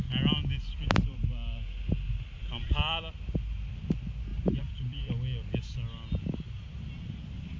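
A heavy low rumble of wind buffeting a moving camera's microphone, with irregular thumps and short bursts of muffled, indistinct voice.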